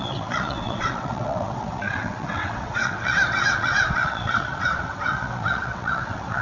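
Several wild birds calling and chirping, really loud, with a dense run of repeated calls through the middle. Under them is a low steady rumble of traffic from a nearby freeway.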